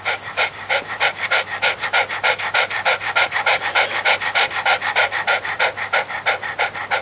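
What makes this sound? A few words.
dog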